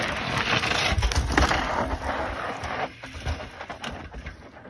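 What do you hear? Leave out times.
Mountain bike rolling down steep rock, its rear freehub buzzing as it coasts, with the tyres crunching over rock and dirt.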